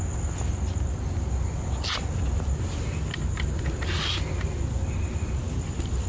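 A cricket's steady high trill over a low background rumble, with two brief rustles about one and a half seconds in and again midway.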